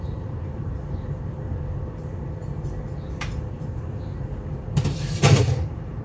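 A steady low hum with a faint steady tone running under it, a few faint ticks, and two brief louder thuds close together about four and a half seconds in.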